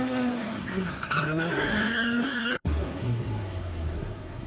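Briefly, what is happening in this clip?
Ford Mustang spinning donuts.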